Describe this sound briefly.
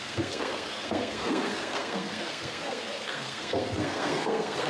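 Long wooden boards churning and splashing hot spring water in a wooden bath: yumomi, the stirring of the spring water to cool it. It makes a steady rush of splashing.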